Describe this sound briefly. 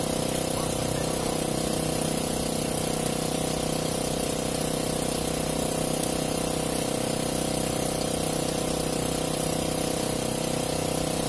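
Small engine aboard a bamboo-outrigger fishing boat running steadily at a constant speed.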